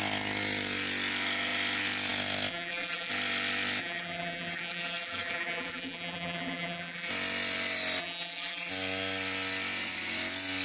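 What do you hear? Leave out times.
Brush cutter engine running at high speed with a 12-inch circular saw blade fitted, cutting grass.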